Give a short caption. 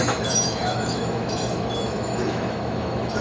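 Light metallic chime tones ringing on and off.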